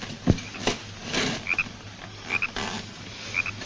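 Frogs croaking in short double calls about once a second. A thump comes about half a second in, and there are a few lighter knocks from movement on a wooden boat.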